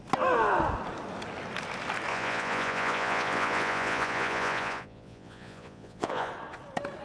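A tennis ball is struck hard by a racket, with a player's falling cry straight after. Then a crowd applauds on grass-court tennis for about four seconds, and the applause cuts off suddenly. Near the end there are two more racket strikes on the ball, the first with a short grunt.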